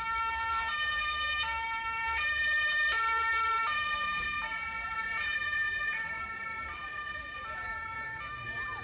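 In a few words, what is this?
ambulance siren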